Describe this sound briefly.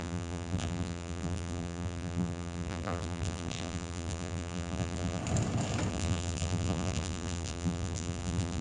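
Wood fire burning in a stove's firebox, logs and pine cones crackling faintly with scattered small pops.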